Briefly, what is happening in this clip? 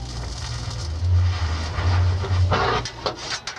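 Welding on a BMW's floor pan.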